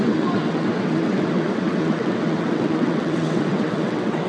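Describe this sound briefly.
New York City subway train pulling out of the station past the platform.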